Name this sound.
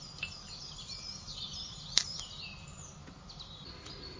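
storm kettle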